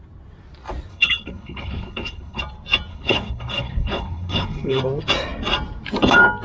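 Steel wheel nut being spun by hand onto a wheel stud to hold a new brake disc on the hub: a quick, uneven run of metallic clicks and scraping that starts about half a second in.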